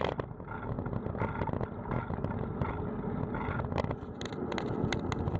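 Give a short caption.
Bicycle rolling over rough city pavement, heard through a camera mounted on the bike: a continuous rumble of tyres and road with many sharp knocks and rattles from the bumps.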